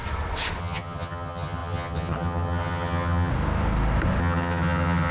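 Low rumble of a motor vehicle that grows louder over the last few seconds, with a couple of light clicks.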